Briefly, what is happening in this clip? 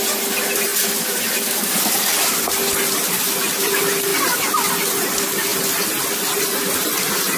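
Steady rush of running water.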